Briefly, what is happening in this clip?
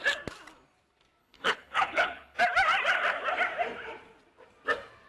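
Stray dogs barking in short bursts.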